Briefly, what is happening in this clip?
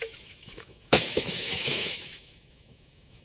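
A long-pole harvesting sickle chops at oil palm frond stalks in a series of sharp strokes.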